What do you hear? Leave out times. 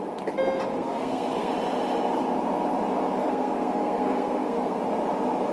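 Running sound heard inside a JR Kyushu 103-series 1500 electric train's motor car: a steady rumble of motors and wheels on the rails.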